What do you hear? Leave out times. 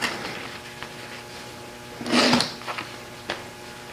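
Utility knife cutting through the denim and stitching of a jeans back pocket.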